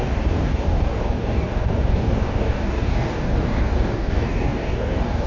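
Steady rushing noise of wind on the microphone, mixed with the rumble of a rail vehicle rolling past close by.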